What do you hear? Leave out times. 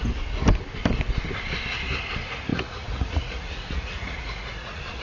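LNER A4 class 4-6-2 steam locomotive No. 60009 drawing its train slowly in: a steady low rumble.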